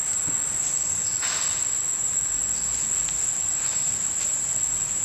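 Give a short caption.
Steady high-pitched insect drone in the forest, unbroken throughout.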